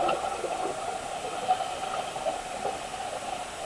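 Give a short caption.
Scuba diver's regulator heard underwater.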